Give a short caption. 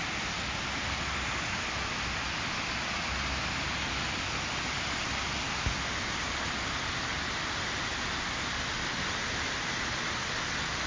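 Heavy rain pouring down in a steady, even hiss.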